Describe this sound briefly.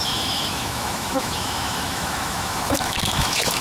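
Birds calling outdoors: short repeated calls and quick whistled slides over a steady low background hum.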